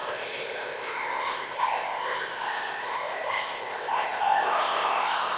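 A basketball being dribbled on a hardwood gym floor, with the chatter and calls of a gymnasium crowd around it, growing slightly louder in the second half.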